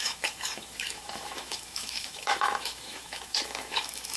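Close-up chewing and biting of a crispy fried chicken drumstick: soft crunches and wet mouth clicks, with two sharper crunches about two and a half and three and a half seconds in.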